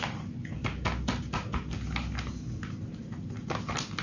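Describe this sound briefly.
Paper packet crinkling and rustling in a gloved hand as plaster of Paris powder is shaken out of it, with many small scattered clicks and crackles.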